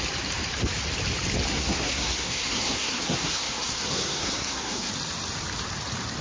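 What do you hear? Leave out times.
Fountain jets splashing into a stone basin, a steady rush of falling water.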